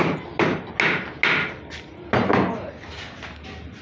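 A hammer striking metal: four sharp blows in quick succession, each with a short ring, then after a brief pause two more blows close together a little over two seconds in.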